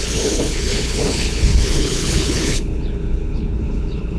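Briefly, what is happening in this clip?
Compressed-air gravity-feed paint spray gun hissing as it lays a coat of clear on a truck fender.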